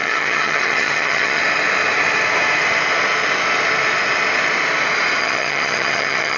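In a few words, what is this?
machine noise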